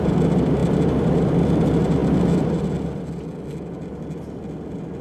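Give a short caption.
Steady drone of jet engines and rushing air, heard inside an airliner cabin in flight.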